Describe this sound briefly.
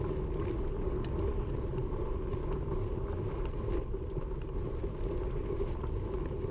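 Steady rumble and wind buffeting on a camera mounted on a moving mountain bike rolling over a dirt trail, with a constant hum underneath.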